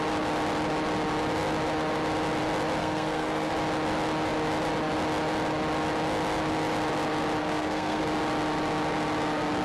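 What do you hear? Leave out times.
Electric motor and propeller of an S800 flying-wing RC plane running at steady cruise, a loud, constant whine with the rush of wind through the onboard camera's microphone.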